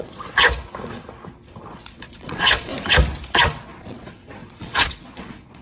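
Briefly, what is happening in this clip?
A knife blade scraping and picking through dry, shredded fibrous tinder on a wooden board, in a series of short, irregular scrapes.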